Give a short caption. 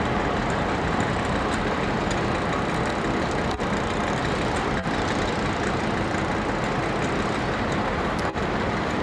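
Steady rushing noise of a burst water pipe's jet spraying over the line, mixed with a DL-class diesel locomotive running as it hauls a freight train slowly past.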